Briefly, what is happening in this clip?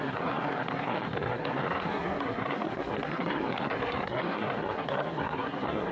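Wind buffeting the microphone at the open window of a moving passenger train, over the steady rumble of the train running along the track with many quick clicks from the wheels.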